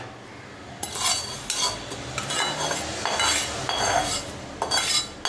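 Metal slotted spatula working thin poha and its tempering in a kadhai: repeated sharp clinks and scrapes of metal on the pan, spread through several seconds, over a light rustle from the stirring.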